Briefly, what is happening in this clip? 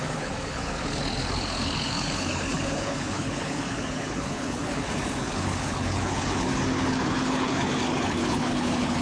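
Coach buses' diesel engines running as the buses drive slowly across the terminal yard.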